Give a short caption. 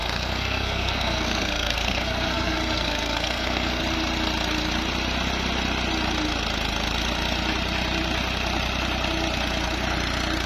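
Fiat 480 tractor's three-cylinder diesel engine running steadily under load while pulling a disc harrow through a field, with a wavering engine tone.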